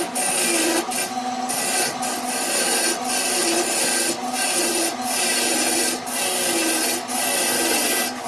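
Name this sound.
wood lathe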